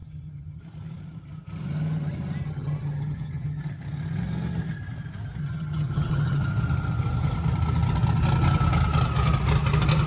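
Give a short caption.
Drag-racing cars' engines: one accelerates hard, its note climbing and stepping down through several gear changes.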